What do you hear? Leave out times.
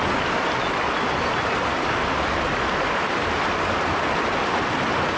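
River water rushing steadily over stones in a constant, even rush.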